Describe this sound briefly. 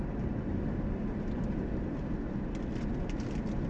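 Steady road noise of a car cruising at constant speed, engine and tyres heard from inside the cabin.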